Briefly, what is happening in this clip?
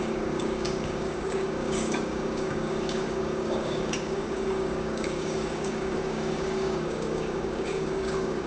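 Table eating sounds: a metal fork clinking and scraping against a plate and mouth sounds of chewing.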